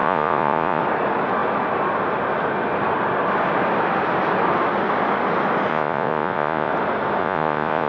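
Steady, even rushing noise of outdoor harbour ambience, without any distinct events.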